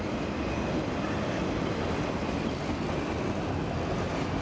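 Union Pacific autorack freight cars rolling past on the main line: a steady rumble of steel wheels on the rails, even in level throughout.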